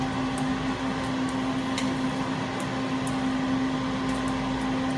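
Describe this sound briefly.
Steady machine hum with a strong low tone.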